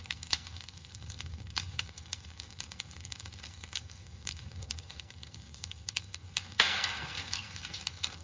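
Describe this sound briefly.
Charcoal embers crackling and popping under a wire grill grate: many irregular small pops over a steady low rumble.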